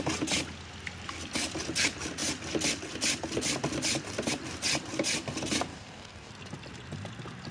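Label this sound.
ice shaver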